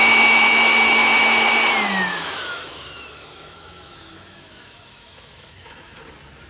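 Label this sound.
air blower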